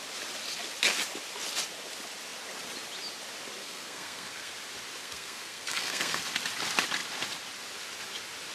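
Large palm fronds rustling in bursts as they are handled and laid on a shelter frame, loudest about a second in and again from about six to seven and a half seconds in, over the steady hiss of a flowing stream.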